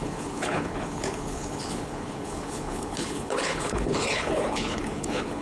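Scattered light clicks and clatter from handling a fiber optic patch cord and plugging its connector into the SFP port of an industrial network switch.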